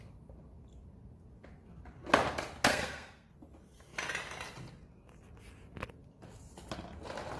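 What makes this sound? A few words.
toy truck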